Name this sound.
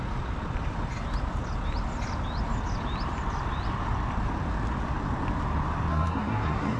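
road traffic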